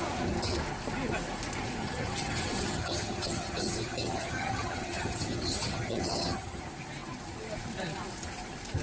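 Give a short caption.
Egg fried rice sizzling in a wok over a high flame, with a metal ladle and spatula scraping and clanking against the wok as it is stirred and tossed.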